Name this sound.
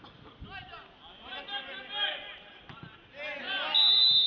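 whistle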